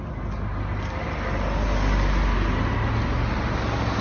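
A car driving past close by: engine and tyre noise swell to a peak about two seconds in, over a steady low engine hum.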